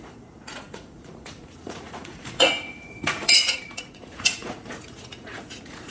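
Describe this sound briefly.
Metal clinks and clanks of a motorcycle exhaust pipe section being handled and fitted.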